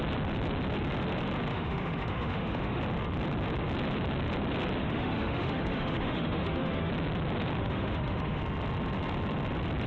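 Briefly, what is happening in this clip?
Motor and propeller of a radio-controlled model Sopwith Camel in flight, heard loud from a camera on board, with heavy wind rush on the microphone.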